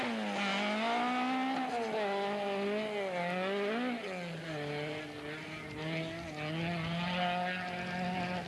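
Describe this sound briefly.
Opel Manta rally car's engine revving hard, its pitch repeatedly climbing and dropping as it accelerates and lifts off.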